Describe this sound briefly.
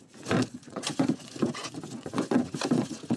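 Slip-joint pliers working the nut on a new RV shower drain fitting from underneath: a dense run of irregular clicks, scrapes and rattles.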